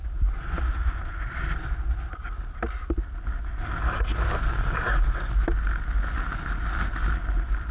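Wind buffeting the microphone of an action camera carried on a stick, a steady low rumble with a hiss over it. About half a dozen sharp taps land at irregular moments.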